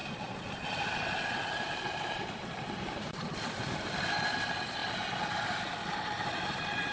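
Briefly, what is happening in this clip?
Bandsaw running and cutting through a thick wooden plank: a steady hum with a whining tone that swells and fades as the blade works through the wood.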